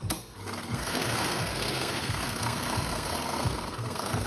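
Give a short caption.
Motor-driven Swaran industrial sewing machine stitching car-mat leather.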